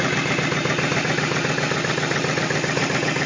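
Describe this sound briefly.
Yamaha Drag Star 1100's air-cooled V-twin motorcycle engine running steadily.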